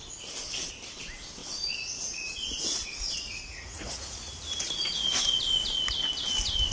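Woodland birdsong: scattered short calls, then near the end one bird sings a run of about ten quick notes stepping slowly down in pitch. Faint footsteps and rustling of leafy undergrowth as someone walks through it.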